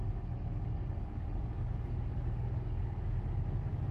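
Doosan DX140W wheeled excavator's diesel engine idling steadily.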